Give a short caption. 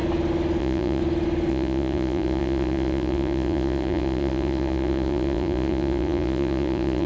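Light aircraft's piston engine and propeller running steadily at low power on the ground, heard from inside the cockpit.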